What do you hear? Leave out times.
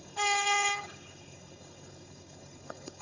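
Thai railway diesel train horn sounding two short blasts.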